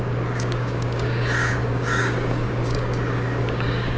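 Two short, harsh bird calls about half a second apart, faint in the background, over a steady low hum.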